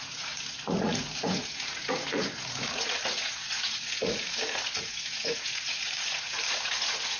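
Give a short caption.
Beaten egg and pieces of wajik (sweet sticky-rice cake) sizzling in hot oil in a frying pan, the sizzle starting suddenly as the egg hits the oil. A wooden spatula scrapes and knocks against the pan now and then.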